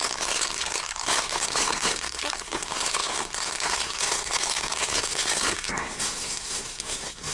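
Plastic bag crinkling continuously as it is handled and opened to free a vinyl figure, a dense run of small crackles.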